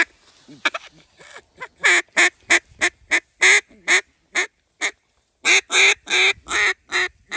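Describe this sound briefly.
A hunter blowing a mallard-style duck call to ducks overhead.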